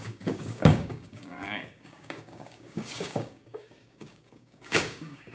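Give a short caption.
Cardboard box opened by hand and tool packaging handled on a table: irregular rustles, tears and knocks.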